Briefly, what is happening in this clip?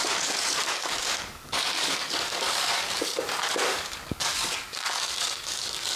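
Plastic poly mailer bag and padded shipping envelope crinkling and rustling in bursts as they are opened and handled, with a few light knocks.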